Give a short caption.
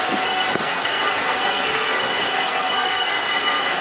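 Dutch automatic level-crossing (AHOB) warning bells ringing continuously while the barriers are down, warning that a train is approaching.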